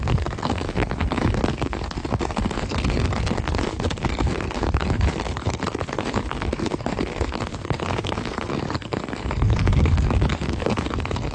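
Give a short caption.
Steady rain falling close to the microphone, a dense spread of drop hits on the wet pavement and gravel.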